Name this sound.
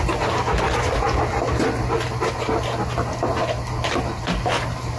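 dog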